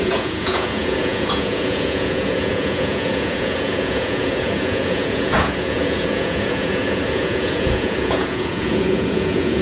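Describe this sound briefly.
Cooking at a commercial wok range: a metal spatula and ladle scrape and clank against steel woks and pans, with food frying in the woks. Over a steady roar of the gas burners and extraction.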